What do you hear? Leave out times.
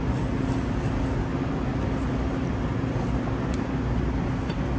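Steady low hum of espresso-bar machinery, with about eight short clinks and knocks of metal and ceramic spread through it as a portafilter, milk pitchers and cups are handled.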